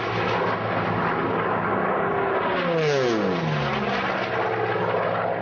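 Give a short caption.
Unlimited-class racing planes, big piston-engined WWII fighters, flying past at full power.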